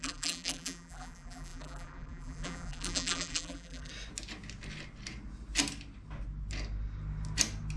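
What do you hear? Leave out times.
Irregular runs of metallic clicks and clatter from a 7¼-inch gauge steam locomotive chassis as its steel wheel and brake linkage rods are worked by hand.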